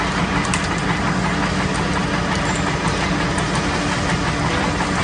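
Tractor-driven screw-cone log splitter running steadily, its threaded steel cone turning and boring into a log to split it, over an even engine-like hum.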